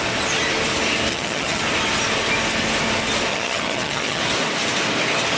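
Steel chain-plate conveyor of a waste-paper baler running under a load of cardboard: a steady, dense mechanical clatter, with a faint steady hum underneath.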